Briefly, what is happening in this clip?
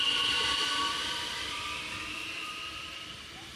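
Abellio Bombardier Talent 2 electric multiple unit accelerating away from the platform.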